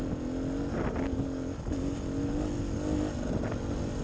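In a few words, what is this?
dirt bike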